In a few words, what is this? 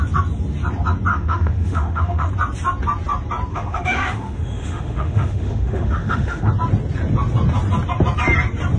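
mortar and pestle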